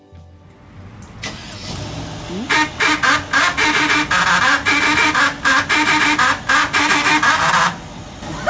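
A car's faulty electric parking brake actuator at the rear wheel making a harsh mechanical noise. It starts about one and a half seconds in, rises in pitch, then pulses loudly several times a second for about five seconds before dropping to fainter pulses.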